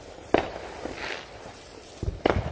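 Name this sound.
firework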